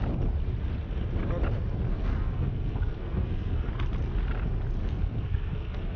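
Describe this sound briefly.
Wind buffeting the microphone of a GoPro Hero 7 White on a moving bicycle: a steady, deep rushing noise.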